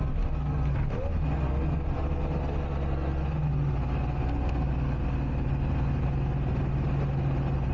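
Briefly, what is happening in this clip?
Speedboat engine running steadily while the boat is underway, over a constant rush of noise.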